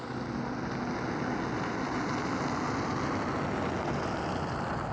Soundscapes > Urban
voice 18-11-2025 2 car
Car, CarInTampere, vehicle